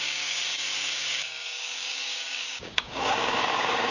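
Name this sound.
angle grinder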